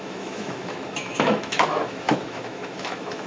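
A clothes iron being picked up and handled on an ironing board while pressing fabric: a handful of short, light knocks and clunks, the strongest about one and a half seconds in.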